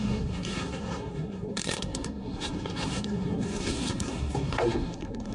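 Light rubbing and scraping of hand work on wiring, with short scrapes about one and a half and four and a half seconds in, over a steady low hum.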